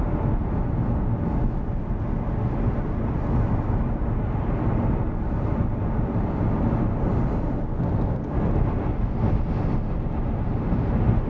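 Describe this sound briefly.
A car driving, heard from inside the cabin: steady engine and tyre rumble on a snow-covered road.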